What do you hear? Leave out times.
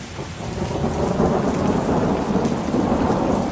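Thunderstorm: steady rain falling with rolling thunder. The thunder's low rumble eases off.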